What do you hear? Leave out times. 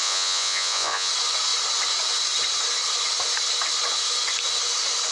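Sawmill band saw running and ripping a log lengthwise as it is fed through the blade: a steady, loud, high-pitched rushing noise that never lets up.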